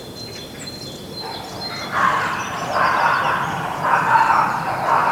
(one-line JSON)
{"title": "Rue Keyenbempt, Uccle, Belgique - finally peace 3", "date": "2020-03-08 10:20:00", "latitude": "50.79", "longitude": "4.32", "altitude": "32", "timezone": "Europe/Brussels"}